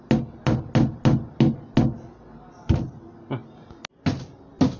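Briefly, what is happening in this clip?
A screwdriver used as a makeshift hammer, knocking repeatedly against a wooden cabinet to drive out its nails: sharp knocks in quick runs of several strikes, with short pauses between runs.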